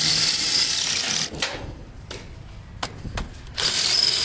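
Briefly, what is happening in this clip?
Foster 21 V cordless drill running at speed, its bit boring into a soft porous stone block.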